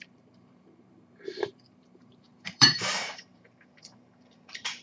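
A man coughs suddenly about two and a half seconds in, spluttering into his hand, then gives a softer cough near the end: a reaction to the sharp sourness of Thai chili vinegar just tasted from a spoon.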